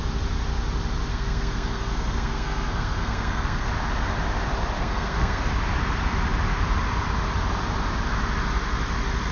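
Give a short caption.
Highway traffic: a steady low rumble.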